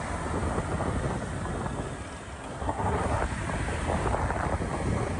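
Wind buffeting an action-camera microphone on a moving motorcycle: a continuous low rumble that dips briefly about two seconds in, then picks up again.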